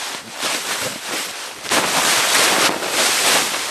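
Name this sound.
tarp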